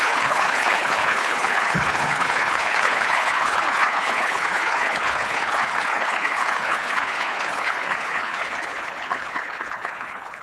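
Large auditorium audience applauding steadily, the applause dying away over the last couple of seconds.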